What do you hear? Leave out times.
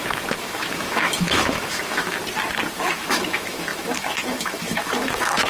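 Yellow Labrador puppies, just starting to be weaned, lapping and slurping milk from a stainless steel saucer dish: irregular wet smacks and clicks.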